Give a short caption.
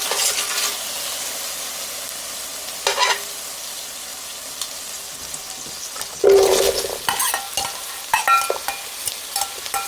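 Chopped onion fried in a hot stainless steel pot.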